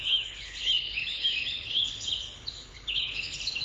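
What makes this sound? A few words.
birds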